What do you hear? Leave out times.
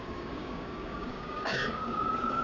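Electric train pulling away: the inverter and traction motors whine in one tone that rises steadily in pitch as it accelerates, over a low rolling rumble.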